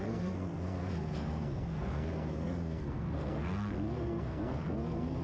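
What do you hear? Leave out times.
1999 Yamaha YZ125 single-cylinder two-stroke motocross engine, ridden hard under racing load. Its pitch swings up and down constantly as the throttle is opened and closed.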